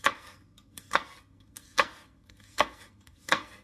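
Chef's knife slicing green pepper into thin strips on a plastic cutting board: five sharp knocks of the blade on the board, a little under a second apart.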